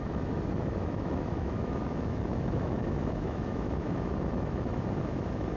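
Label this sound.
wind noise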